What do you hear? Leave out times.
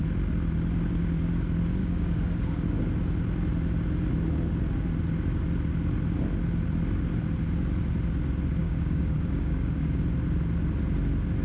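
2022 BMW S 1000 R's inline-four engine running at a steady cruise on the move.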